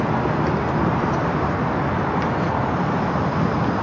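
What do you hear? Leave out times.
Street traffic noise with trams passing and pulling in at a stop.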